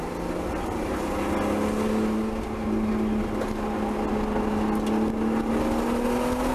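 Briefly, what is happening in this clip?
Turbocharged BMW M3's straight-six engine heard from inside the cabin under hard acceleration.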